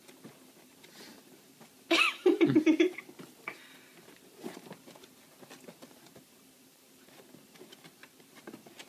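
Light rustling and scattered ticks of a pet rabbit moving in its cage bedding while batting at a string cat toy. About two seconds in, a loud pitched cry lasting about a second cuts across it.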